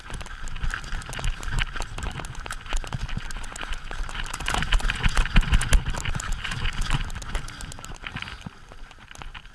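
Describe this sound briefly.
Mountain bike riding fast down a rocky trail.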